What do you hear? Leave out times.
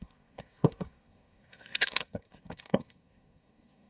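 Batoning a fixed-blade knife down through a block of wood: a wooden baton knocks sharply on the blade's spine again and again at an irregular pace.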